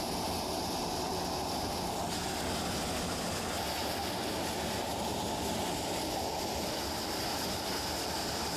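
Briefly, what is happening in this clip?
Maize thresher running steadily, a loud continuous mechanical noise.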